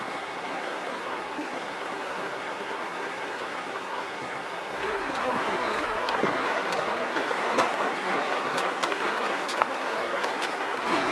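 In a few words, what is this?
river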